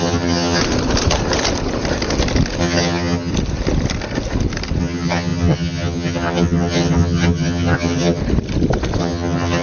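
Mountain bike descending a rough dirt singletrack: tyres rumbling over the ground and the bike clattering with frequent knocks, under heavy wind buffeting on the microphone.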